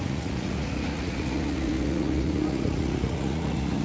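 Small auto-rickshaw engine running steadily close by, a little louder from about one and a half seconds in, over general street traffic.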